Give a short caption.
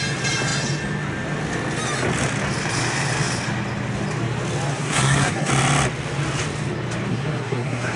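Industrial sewing machine's motor running with a steady hum.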